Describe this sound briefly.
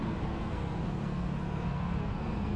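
Steady noise of a moving road vehicle: an engine hum under road noise, even in level throughout.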